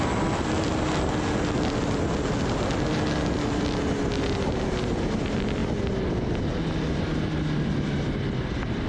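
Kawasaki Ninja ZX-10R's inline-four engine running at road speed with wind rushing over the microphone, heard from on the bike. The engine note slowly falls in pitch through most of the stretch.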